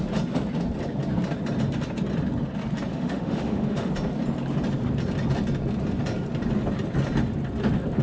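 Engine of a farm motor tricycle running steadily as it drives along, with a constant clattering rattle from the vehicle's body.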